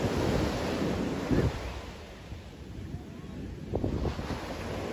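Wind buffeting the microphone over the wash of sea waves, swelling and easing in gusts: louder at first, dropping off around the middle, then rising again.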